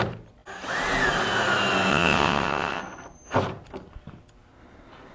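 Cordless drill boring a bolt hole. It stops just after the start, then runs again for about two and a half seconds with a whine that rises in pitch. A single short knock follows about half a second after it stops.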